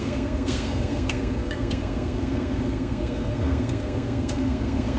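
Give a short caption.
Steady mechanical hum of a ventilation fan, with a few light clicks of metal chopsticks.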